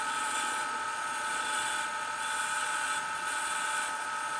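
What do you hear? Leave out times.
Bench grinder fitted with a fine brass wire wheel running with a steady whine, while a small brass screw held in pliers is pressed against the spinning bristles; a hissing, scratching brush sound comes and goes as the screw touches and leaves the wheel.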